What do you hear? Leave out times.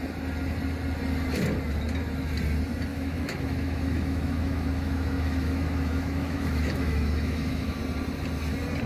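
Heavy diesel engine of earthmoving machinery running steadily, swelling and easing a few times as if under changing load, with occasional sharp metallic knocks.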